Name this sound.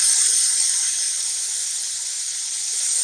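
hot air gun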